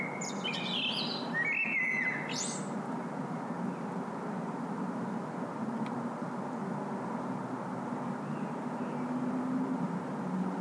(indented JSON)
{
  "title": "Former radiofonia studio, Kraków, Poland - (123 ORTF) Blackbird and Pigeon",
  "date": "2017-05-10 15:17:00",
  "description": "Stereo recording made from a window of a former radiofonia studio. Blackbird singing with some sound from a pigeon and wings flapping.\nRecorded with Soundman OKM on Sony PCM D100",
  "latitude": "50.04",
  "longitude": "19.94",
  "altitude": "204",
  "timezone": "Europe/Warsaw"
}